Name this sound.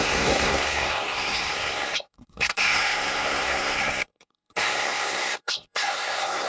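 impact wrench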